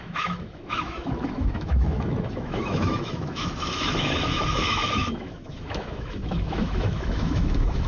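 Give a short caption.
Fishing reel drag buzzing as a hooked fish pulls line against a hard-bent rod.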